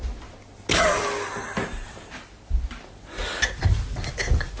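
Footsteps and handling noise from a phone camera carried through a house, with a sharp knock about a second in and several low thuds and clicks later.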